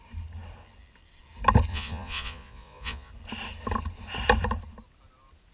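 Wind rumbling on the microphone, with a cluster of knocks and rattles from gear being handled in a small boat about two seconds in and again around four seconds in.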